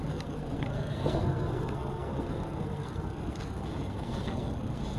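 Steady low rumble of traffic on the causeway bridge overhead, with a few faint clicks.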